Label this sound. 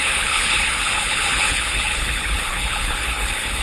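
wind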